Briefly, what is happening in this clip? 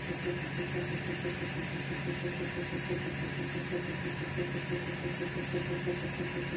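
Diesel engine of a DEMU passenger train running steadily, heard inside the driver's cab.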